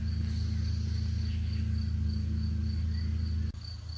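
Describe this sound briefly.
A cricket-like insect chirring steadily in a rapid, even pulse.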